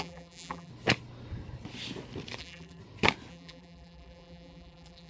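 Comic books being handled and slid over one another: a few short paper rustles and taps, the loudest about three seconds in, over a faint steady hum.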